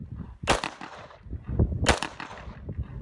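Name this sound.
gunshot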